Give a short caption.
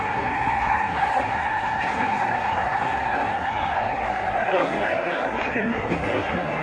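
SkyTrain car running on its rails: a steady rumble of wheels and track noise with the whine of its linear induction motors.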